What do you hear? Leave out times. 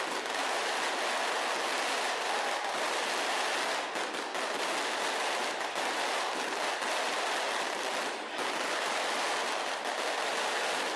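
A large crowd cheering and clapping loudly and without a break, with a few sharper cracks standing out now and then.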